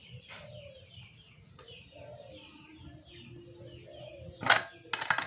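Small birds chirping rapidly and continuously. About four and a half seconds in, a few sharp metallic clicks and clinks as a spanner is worked on the bike wheel's axle nut; these are the loudest sounds.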